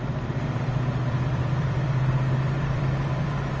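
Big-block V8 of a 1971 Chevrolet Chevelle SS heard from inside the cabin, running at a steady engine speed: a low, even drone that neither rises nor falls.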